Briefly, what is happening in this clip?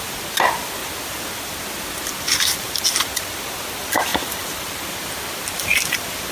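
Split firewood clacking as pieces are set down and stacked one at a time.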